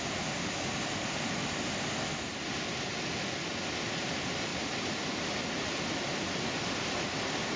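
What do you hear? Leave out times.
Alcantara River white water rushing through a narrow basalt gorge: a loud, steady rush that shifts slightly in level a few times.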